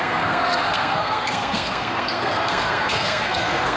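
Basketball gym game sound: a basketball bouncing on the hardwood court over steady crowd and player chatter, with scattered short sharp knocks and squeaks.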